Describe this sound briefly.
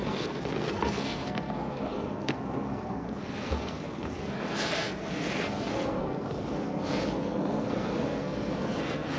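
Domestic cat purring steadily while being stroked.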